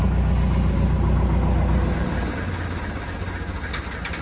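Light airplane's piston engine running at low power as the plane taxis close by, fading from about two seconds in. A fast ticking starts near the end.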